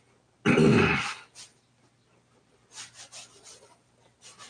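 A man makes one short wordless throat sound about a second in, followed by a few faint soft taps and rubs as a leather belt strap is handled.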